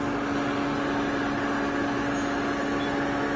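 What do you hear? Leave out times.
Steady mechanical hum at one fixed pitch over a light hiss, unchanging throughout.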